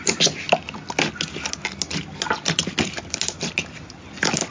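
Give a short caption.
Hands pressing and kneading slime, making rapid small clicking pops as air pockets burst.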